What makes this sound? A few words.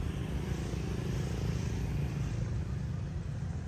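ambient noise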